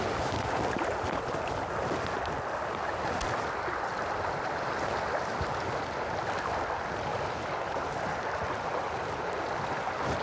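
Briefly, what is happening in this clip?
Steady rush of river water flowing past, with a few short, sharp clicks.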